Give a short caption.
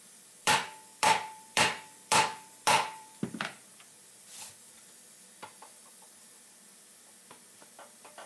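Soft rubber mallet tapping the outer edge of a small Honda engine's metal gearbox cover to knock it loose.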